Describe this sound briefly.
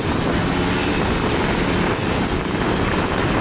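Motorcycle engine running while riding in traffic, its pitch rising several times as it speeds up and falling as it eases off, over a steady rush of road noise.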